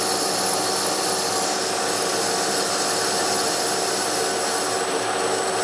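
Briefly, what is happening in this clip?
1K62 metal lathe running while a cutter grooves into the face of a spinning metal disc blank to part a ring out of it: a steady machining noise with several steady tones underneath.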